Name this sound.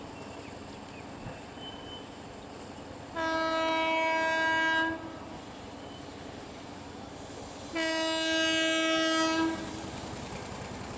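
train horn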